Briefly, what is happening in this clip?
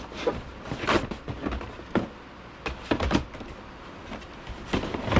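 Cardboard packaging being handled: a string of short scrapes and knocks.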